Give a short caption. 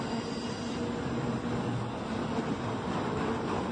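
CSX freight train's enclosed autorack cars rolling past: a steady rumble and rattle of steel wheels on the rails, with a faint steady hum underneath.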